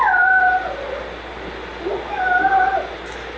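Cat meowing twice: two long, drawn-out meows, each rising at the start and then sliding down, about two seconds apart.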